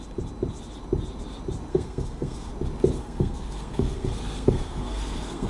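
Marker pen writing on a whiteboard: a run of short strokes, about three a second, as letters are written out.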